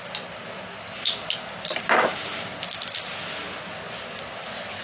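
Glass perfume bottle being sprayed and handled: a string of short hissing sprays and light clicks over the first few seconds.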